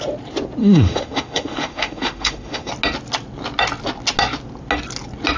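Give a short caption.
Close-miked eating: wet chewing and mouth clicks, with a wooden spoon and chopsticks tapping and scraping a ceramic plate, making many sharp irregular clicks.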